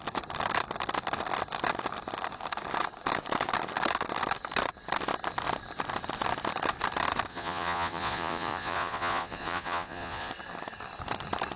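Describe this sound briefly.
Steady rushing wind and tyre noise from a bicycle being ridden, with a constant fine rattling and crackling.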